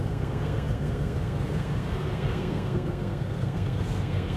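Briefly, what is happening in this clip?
Road noise from inside a moving car: a steady low rumble of tyres and engine.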